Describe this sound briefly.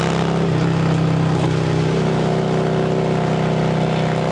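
2017 Harley-Davidson Road Glide Special's Milwaukee-Eight 107 V-twin running steadily at highway cruising speed. A rush of wind and road noise swells up several times over the engine note.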